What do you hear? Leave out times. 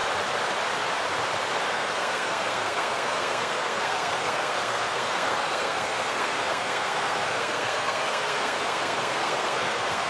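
Mountain stream rushing over boulders.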